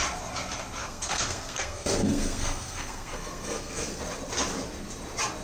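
A beagle gives a short whimper about one and a half seconds in while nosing and pawing at a rubber balloon, with scattered light scuffs and taps around it.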